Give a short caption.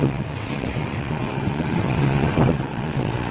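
Steady driving noise from a vehicle on the road: engine hum and road rumble with wind on the microphone while passing close by a tanker truck.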